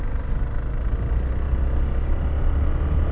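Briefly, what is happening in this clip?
Motorcycle engine running under way.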